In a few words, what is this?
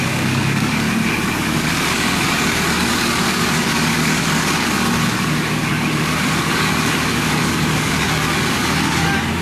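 locomotive engine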